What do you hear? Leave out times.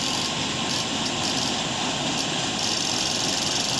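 E-rickshaw electric motor running steadily, driving a large belt pulley on a motor–generator rig: an even mechanical whir with hiss.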